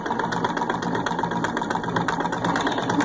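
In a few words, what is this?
sewing machine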